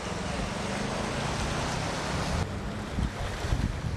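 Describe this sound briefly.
Sea wind buffeting the microphone with a heavy low rumble, over small waves washing against a rocky shore.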